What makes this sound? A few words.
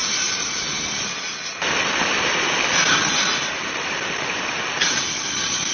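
table saw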